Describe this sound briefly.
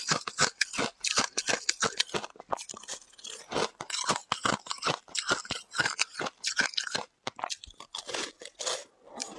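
A person biting and chewing a lump of ice soaked in passion fruit juice, close to a clip-on microphone.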